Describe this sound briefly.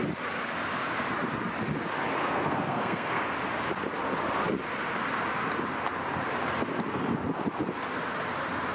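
Wind buffeting the microphone: a steady rushing noise with uneven low gusts, over which horses' hooves clip-clop faintly as they walk along the path.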